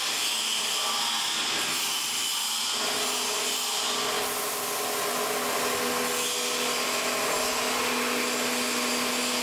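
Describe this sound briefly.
CNC router spindle running steadily while the cutter machines a cylindrical workpiece turned on the rotary axis: a steady motor whine over the noise of the cut.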